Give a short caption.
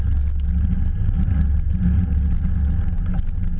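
Steady low wind rumble buffeting a GoPro action camera's microphone while riding a bicycle fast.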